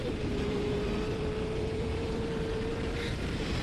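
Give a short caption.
Motorcycle engine running at highway speed under wind rush, its note rising and falling with the throttle and jumping sharply in pitch a couple of times.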